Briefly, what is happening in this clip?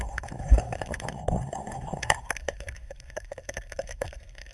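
Underwater sound picked up by a GoPro in its waterproof housing: a steady low rumble of water with frequent small clicks and a few heavier knocks.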